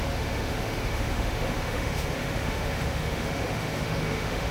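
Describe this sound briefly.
Diesel railcar running along the line, heard from inside the car as a steady low rumble.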